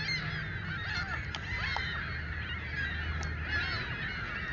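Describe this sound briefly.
A large flock of waterfowl honking without pause, many calls overlapping into a continuous chorus. A few sharp clicks stand out.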